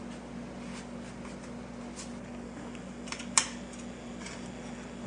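Steady background hum from a fan, with a few faint clicks and one sharper tick about three seconds in.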